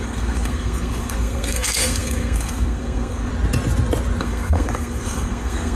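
Scissors cutting a plastic drinking straw, with a sharp snip about one and a half seconds in, then a few light clicks as the cut straw pieces are laid on the table.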